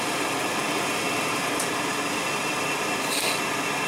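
Incinolet electric incinerating toilet's blower fan running steadily, an even whirring hiss with a faint high steady tone. A light tick comes near the middle and a short hiss a little later.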